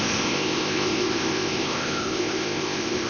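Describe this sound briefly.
Industrial conveyor washer for cheese baskets running: a steady hiss of water jets spraying inside its stainless-steel tunnel, over a steady machine hum.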